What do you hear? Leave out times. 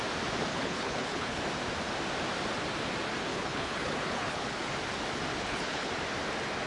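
Steady, even rushing of Vøringfossen waterfall and its river down in the gorge.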